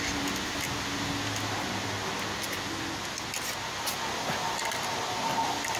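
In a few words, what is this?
ratchet wrench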